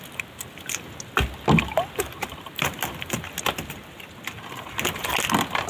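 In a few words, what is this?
fishing handling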